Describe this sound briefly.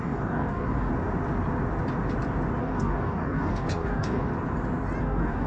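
Steady cabin noise of an Airbus A320 in flight: the low, even roar of the jet engines and the airflow over the fuselage, heard from a window seat beside the engine.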